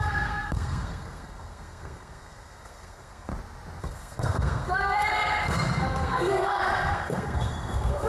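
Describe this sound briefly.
Volleyball players shouting calls to one another, with sharp thuds of the ball being struck.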